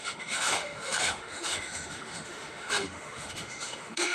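Metal ladle stirring semiya (vermicelli) payasam in a stainless steel pot, scraping and knocking against the pot several times, roughly every half second. Near the end the steel scrapes with a brief high-pitched squeal. The vermicelli has just gone into the boiling water.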